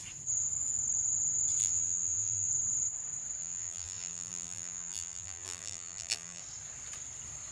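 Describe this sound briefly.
Outdoor farm ambience.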